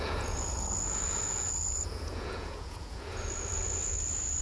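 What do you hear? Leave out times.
An insect stridulating.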